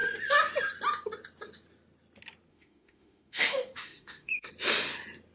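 Stifled laughter: a run of short giggles, then two sharp breathy bursts about a second apart, let out through hands held over the mouth.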